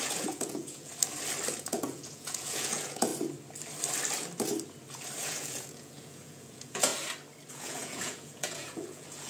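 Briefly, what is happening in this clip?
Metal bowl scooping milk from one aluminium pot and pouring it into another.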